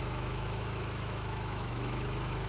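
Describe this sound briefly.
Small gas engine of a hydraulic log splitter running steadily while the wedge is forced into a western hemlock round.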